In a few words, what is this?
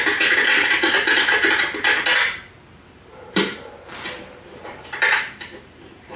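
keyboard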